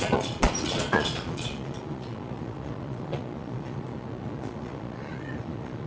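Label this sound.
cat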